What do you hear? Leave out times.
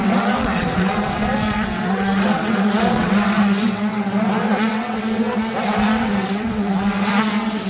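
Motocross bike engines revving up and down as riders race around the sand track.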